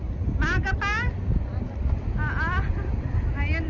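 Outdoor street background on a seafront road: a steady, loud low rumble. It is broken three times by short high-pitched calls that bend in pitch.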